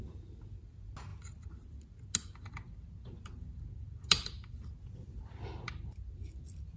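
Small metal carburetor parts handled and worked by hand: light rustling and clicking of the Quadrajet's choke pull-off linkage and levers, with two sharper clicks about two and a half and four and a half seconds in.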